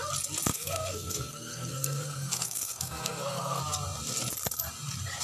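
Peso coins clinking a few times as they are handled, stacked and bagged, faintly, with distant voices in the background.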